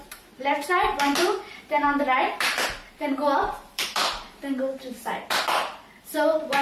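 Several sharp hand claps keeping time with bhangra dance steps, over a girl's voice sounding out the rhythm.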